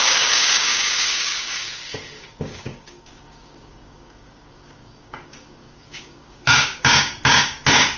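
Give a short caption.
Handheld rotary tool with a small abrasive stone bit grinding at the inside of an old flashlight's back lid.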